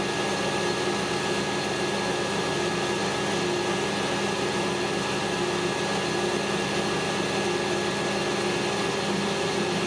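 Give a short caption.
Metal lathe running steadily at one speed while machining a piece of 100 mm round stock: a constant machine hum with several held tones.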